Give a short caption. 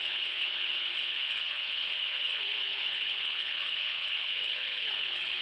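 Angle grinder with an abrasive disc grinding a purpleheart wood handle: a continuous grinding hiss over a steady motor whine, with a lower tone dipping and wavering throughout.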